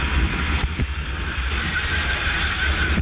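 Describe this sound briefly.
Racing go-kart engine running hard, heard from on board at speed with heavy wind rumble on the microphone.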